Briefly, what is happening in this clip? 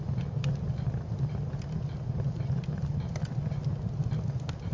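Fire burning with a steady low rumble and irregular sharp crackles and pops.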